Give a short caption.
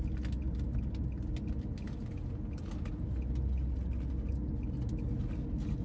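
Steady low rumble of a moving car, engine and tyre noise heard from inside the cabin.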